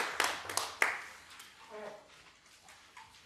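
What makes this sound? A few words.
audience applause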